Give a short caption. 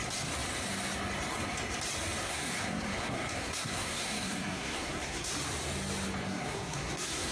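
Rotary premade-pouch packing machine running in its cycle.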